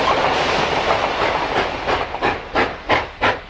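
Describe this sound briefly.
Steam locomotive, NSW 36 class 4-6-0 No. 3642, working hard. First a steady rush of hissing steam.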